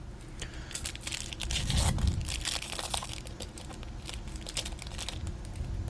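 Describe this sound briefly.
Foil booster pack wrapper being torn open and crinkled, with crackly rustling and a couple of dull thumps from handling.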